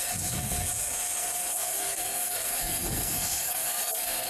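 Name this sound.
sanding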